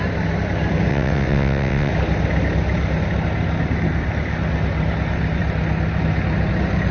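Diesel tractor engine running steadily at an even pitch and constant loudness.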